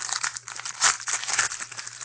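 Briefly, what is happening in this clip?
A trading-card pack wrapper being torn open and crinkled in the hands.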